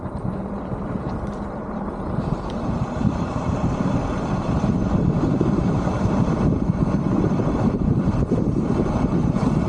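Wind buffeting the microphone of a camera on a moving bike, with a dull rumble of road noise. It grows louder about two and a half seconds in.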